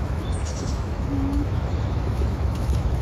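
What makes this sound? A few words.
animal hum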